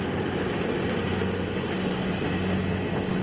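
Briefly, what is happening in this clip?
Kubota DC-70 rice combine harvester's diesel engine running steadily, a constant low drone with no change in pace.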